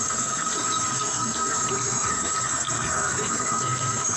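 Mutton karahi cooking in oil in the pot: faint, steady bubbling and sizzling with small scattered pops.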